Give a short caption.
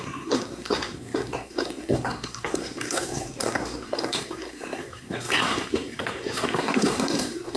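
Two people eating rice and curry with their hands: faint chewing and wet mouth smacks with small irregular clicks, along with fingers working the rice.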